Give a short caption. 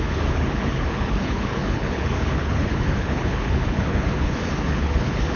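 Steady running rumble and rail noise heard from inside a carriage of a Sydney Trains K-set double-deck electric train travelling at speed.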